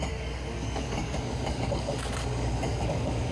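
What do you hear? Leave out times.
Two-car diesel railcar passing on non-electrified track: a steady low engine rumble with wheels clacking over the rails.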